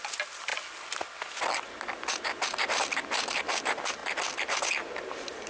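Knife scraped fast against a fire starter to throw sparks onto tinder: a burst of quick, irregular scratching strokes for about three seconds, the loudest near the end. Then the tinder catching and burning with a faint steady hiss.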